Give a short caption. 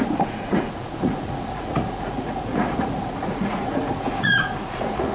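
Five-week-old fox terrier puppies play-fighting: scattered scuffling and pattering of paws on bedding.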